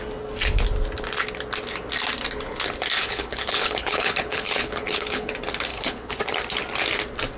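Foil Pokémon TCG booster pack being torn open and crumpled by hand: a run of irregular crinkles and crackles starting about half a second in and stopping just before the end.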